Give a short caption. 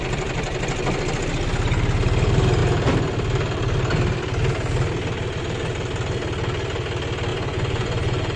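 John Deere 5039D tractor's three-cylinder diesel engine running as the tractor is driven over rough ground.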